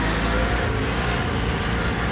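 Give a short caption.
Westwood ride-on mower's engine pulling away and accelerating hard.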